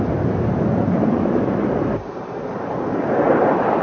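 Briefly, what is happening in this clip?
Jet aircraft engine noise.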